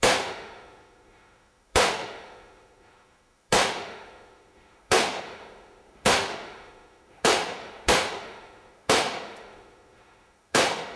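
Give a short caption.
Taurus Judge revolver firing .45 Colt hollow-point rounds.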